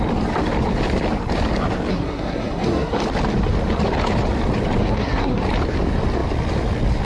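Wind buffeting the camera microphone and tyres rolling over a dry, bumpy dirt trail as a Specialized Turbo Levo electric mountain bike descends, with frequent clicks and rattles from the bike over the bumps.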